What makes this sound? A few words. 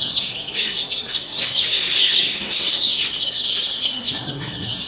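chicks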